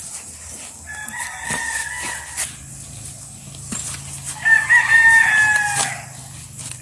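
A rooster crowing twice: a fainter crow about a second in, then a louder one about four and a half seconds in.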